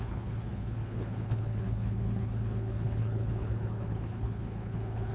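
Distant hydraulic excavator's diesel engine running steadily, a low even drone. A few short, high bird chirps come through over it.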